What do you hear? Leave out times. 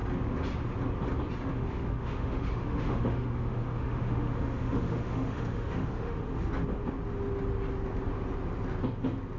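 Izu Hakone Railway 13000 series electric train running, heard from inside.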